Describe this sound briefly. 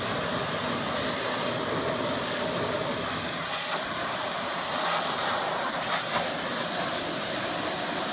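Pressure washer running steadily, its high-pressure jet hissing against a car's bumper and stripping the paint off.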